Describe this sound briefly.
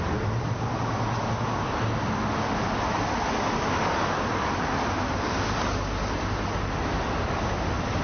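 Road traffic noise.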